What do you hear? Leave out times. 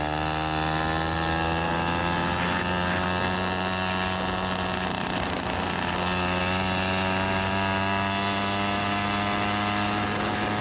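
An FM-80 two-stroke motorized bicycle engine with a small expansion chamber, running hard under way.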